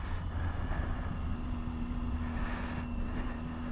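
Triumph Tiger 800's three-cylinder engine running at a steady road speed, a steady drone under wind and road noise, with a brief rise in hiss about two and a half seconds in.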